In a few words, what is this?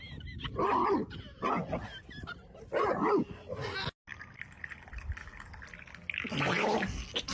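dog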